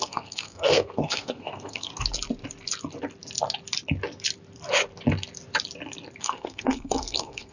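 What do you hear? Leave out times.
Close-miked chewing and wet smacking of soft, gelatinous braised pig's trotters: irregular squelches and mouth clicks, with a faint steady hum underneath.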